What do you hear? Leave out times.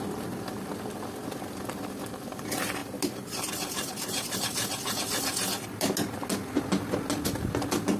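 Steel spatula scraping and knocking against a steel pot as it stirs thick mango pulp, over a steady low hum.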